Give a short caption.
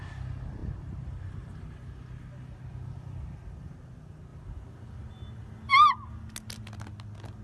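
A steady low rumble with scattered sharp claps or slaps.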